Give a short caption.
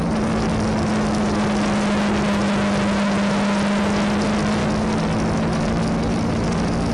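Kawasaki Ninja parallel-twin motorcycle engine running at a steady cruising pace under heavy wind noise.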